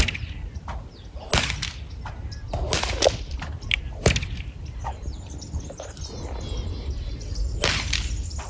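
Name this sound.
stick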